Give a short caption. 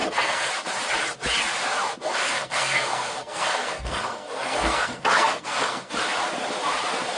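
A cloth rubbing over the ribbed cone of an 18-inch loudspeaker as it is wiped clean.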